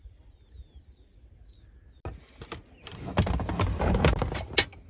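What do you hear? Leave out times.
Folding metal camping table with a mesh top being handled in a car's cargo area: rattling and scraping with sharp knocks.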